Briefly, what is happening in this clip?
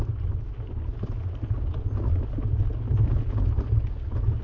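Wind rumbling on the microphone of a camera riding along on a bicycle, with frequent short clicks and rattles from the bike and its tyres on the trail.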